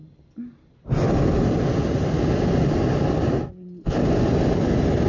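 Hot-air balloon's propane burner firing in two long blasts, the first about two and a half seconds long and the second about two seconds, with a short break between them.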